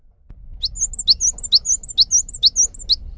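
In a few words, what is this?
tit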